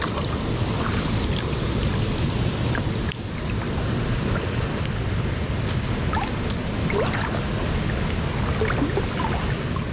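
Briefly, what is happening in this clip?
Steady rush of creek water with wind buffeting the microphone.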